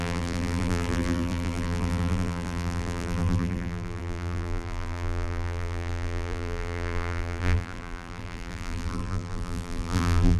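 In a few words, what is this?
truck engine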